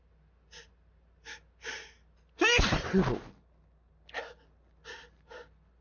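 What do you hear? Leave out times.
A pepper- or spice-induced sneeze fit: a string of short, catching hitchy breaths.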